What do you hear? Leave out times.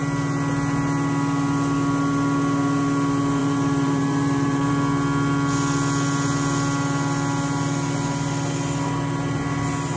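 Haas CNC vertical milling machine cutting a metal part with an end mill under flood coolant: a steady spindle whine made of several pitched tones.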